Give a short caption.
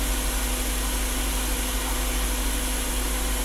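Steady hum and hiss of running bench equipment, even throughout, with a faint constant tone in it.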